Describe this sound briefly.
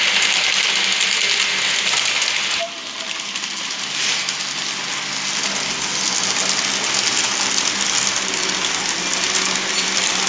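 Roco HOe model of an ÖBB 1099 electric locomotive running on model track: a steady whir of its small electric motor with wheel and rail noise.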